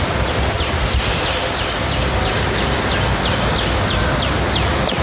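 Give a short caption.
Outdoor ambience with a wild creature calling.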